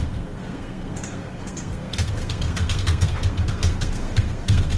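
Typing on a computer keyboard: quick key clicks, sparse for the first couple of seconds, then a steady run of typing.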